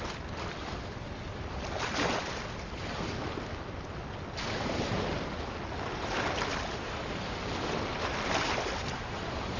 Dam Heights Rd, Prairie Du Sac, WI, USA - Shore of the Wisconsin River near the Prairie du Sac Dam
Recorded at the public boat launch near the Prairie du Sac Dam. Sunny day, lots of boats fishing. Handheld recording with a Tascam DR-40 Linear PCM Recorder.